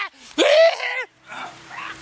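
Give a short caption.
Young voices yelping, shrieking and laughing in short high calls during rough play-wrestling.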